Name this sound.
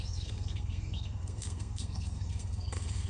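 birds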